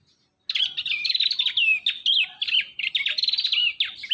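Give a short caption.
Prinias (prenjak) singing in three bouts of rapid, chattering high notes. The first two bouts are short.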